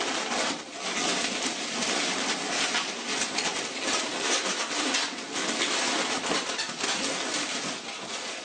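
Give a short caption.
Latex 260 modelling balloons squeaking and rubbing against each other as hands twist them into bubbles and lock them together.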